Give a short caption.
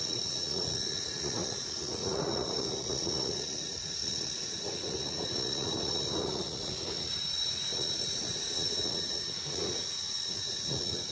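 Electric Align T-Rex 450 RC helicopter hovering, its motor and rotors giving a steady high-pitched whine.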